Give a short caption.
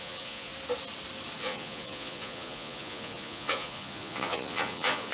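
Skirt steak and onions sizzling on a flat-top griddle while metal spatulas scrape and clack against the griddle surface.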